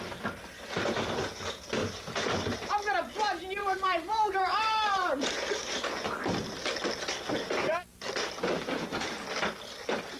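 A voice lets out a wavering, repeated cry for about two and a half seconds, starting about two and a half seconds in. Around it are scattered knocks, clatter and rustling as people scramble about.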